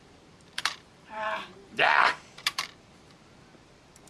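A few sharp computer keyboard clicks: one about a second in and a quick pair near three seconds. A short voiced murmur comes at about one and a half seconds, and a brief loud burst of noise follows at about two seconds.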